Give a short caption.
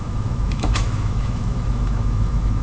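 Computer keyboard typing.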